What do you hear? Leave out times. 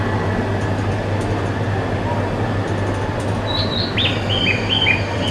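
A steady low hum with station noise throughout.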